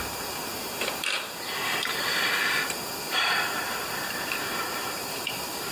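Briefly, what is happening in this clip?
Light clicks and taps of a Tecumseh carburetor's small parts being handled and checked by gloved hands.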